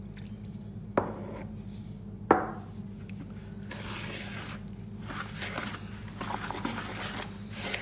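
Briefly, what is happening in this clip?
Wooden spoon stirring and scraping a stiff suet dough of flour, dried fruit, egg and milk in a plastic mixing bowl, in repeated quick strokes.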